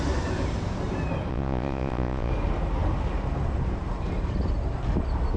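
Steady low rumble of a Technical Park balloon tower ride running, with wind buffeting the microphone as the ship-shaped gondola turns at height.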